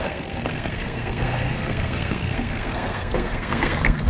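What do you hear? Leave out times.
Mountain bike rolling over a dirt and rock trail.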